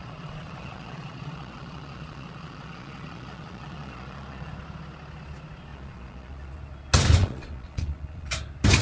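A Cummins diesel truck engine idling with a steady low hum. Two loud short thumps come near the end, about two seconds apart.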